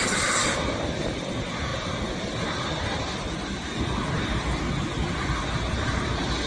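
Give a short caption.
Boeing 787 jet airliner's turbofan engines running, a steady rush of noise with a high whine, growing gradually louder.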